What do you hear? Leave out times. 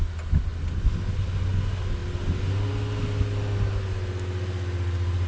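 Lifted Honda Passport's 3.5-litre V6 engine pulling the SUV slowly over a rocky trail ledge, revs rising and falling in several pushes with short easing-off pauses between them.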